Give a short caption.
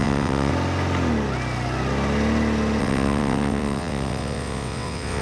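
Suzuki Sidekick 4x4's engine revving in about four surges.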